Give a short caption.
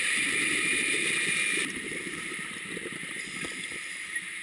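Scuba diver breathing underwater through a regulator.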